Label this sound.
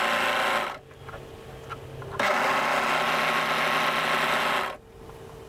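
overlocker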